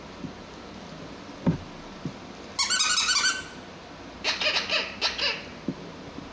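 Two quick flurries of short, high squeaks, the first a rapid run lasting under a second and the second a looser cluster about a second later, with a soft thump shortly before them.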